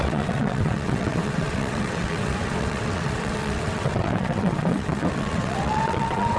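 Large fireworks display going off: a continuous low rumble of bursts with rapid crackling, thickest at the start and again from about three and a half seconds in. A long steady whistle sounds over it about five and a half seconds in.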